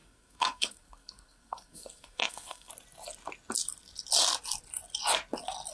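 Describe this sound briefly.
Salted herring roe (kazunoko) being chewed.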